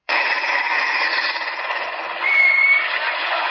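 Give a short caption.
Helicopter noise picked up by a phone microphone.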